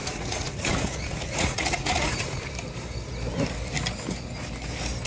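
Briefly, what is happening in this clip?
Chain-link fence rattling and clinking in irregular bursts as a litter of American Staffordshire Terrier puppies jumps and paws at the wire.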